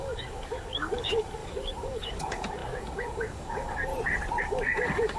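Forest birds calling: one bird repeats a short, low note two or three times a second, while other birds chirp higher up, over a steady faint drone.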